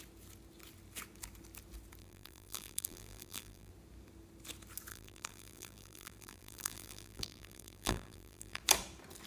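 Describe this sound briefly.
Hands squeezing and stretching a large mass of glossy slime mixed with clay in a glass bowl.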